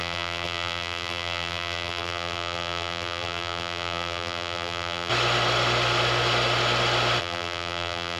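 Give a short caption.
A 3/4 HP electric water pump's motor runs steadily under load with a strong low hum.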